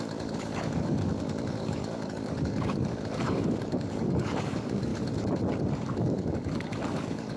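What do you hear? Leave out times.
Rubber boots stomping repeatedly on a sawn block of lake ice floating in its hole, irregular thuds with slush and water sloshing. A steady low engine-like hum runs underneath.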